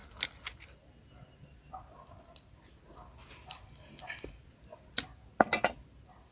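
A knife cutting the heads off raw white shrimp in an aluminium bowl: scattered sharp clicks and taps of the blade and shells against the metal bowl as shrimp are picked up and handled. The loudest cluster of taps comes about five and a half seconds in.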